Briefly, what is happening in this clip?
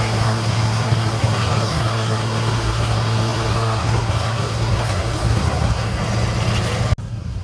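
International Harvester 3788 2+2 tractor's diesel engine running steadily under load while pulling a planter across a field.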